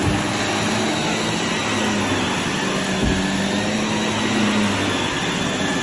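Shark NV380 upright vacuum cleaner running steadily while pushed over carpet, its motor hum wavering slightly with the strokes. Three dull low thumps come at roughly three-second intervals.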